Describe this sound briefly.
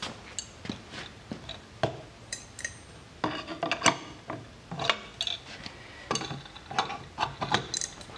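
Wrenches and a metal bulkhead fitting, washer and nut clinking and tapping against a fuel cell fill plate as the nut is fitted and tightened: scattered sharp clicks and knocks.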